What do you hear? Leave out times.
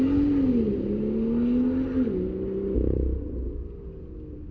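BMW M2's turbocharged inline-six running through a Megan Racing Supremo stainless cat-back exhaust with the exhaust valve deleted. It idles.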